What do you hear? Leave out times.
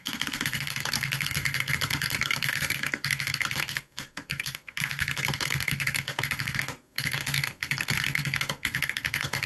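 Steady fast typing on a FancyTech Origin 65A mechanical keyboard with Krytox-lubed Geon Black switches, a gasket-mounted POM plate and ABS keycaps: a dense run of key clacks with a few brief pauses.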